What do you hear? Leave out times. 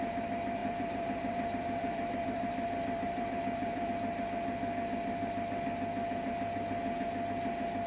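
Samsung Eco Bubble washing machine running.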